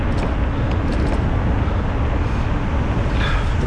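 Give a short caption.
Steady wind rush on the microphone and tyre and road rumble from an electric bicycle riding along a paved bike path, with scattered light clicks throughout.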